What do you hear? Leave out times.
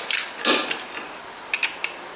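Sharp metallic clicks and taps from handling a dimmer switch and its wires against a metal electrical box.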